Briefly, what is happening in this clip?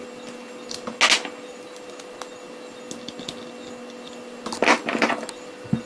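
Sharp clicks and knocks of metal and plastic parts being handled: a copper bus bar fitted across two supercapacitor terminals and a nut tightened with a small adjustable wrench.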